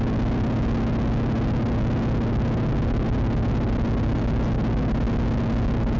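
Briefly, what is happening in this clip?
PZL-104 Wilga light aircraft's piston engine and propeller droning steadily in flight, very loud.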